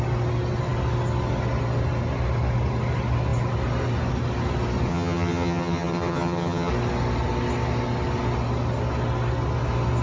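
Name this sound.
machine hum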